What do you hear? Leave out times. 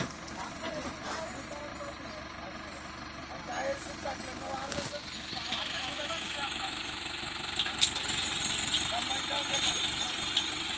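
Farm tractor running as it tows two trailers loaded with sugarcane slowly past, the engine and rolling trailers giving a steady rumble.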